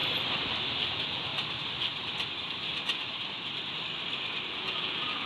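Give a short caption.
A steady engine-like motor rumble with a constant high hiss and a few faint clicks.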